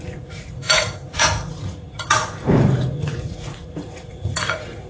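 Metal fork clinking against a glass mixing bowl while stirring a wet tuna, herb, cheese and egg filling: a few sharp clinks in the first two and a half seconds, a softer one near the end.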